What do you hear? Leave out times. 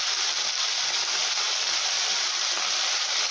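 Small whole fish frying in hot mustard oil in a kadhai: a loud, steady sizzle.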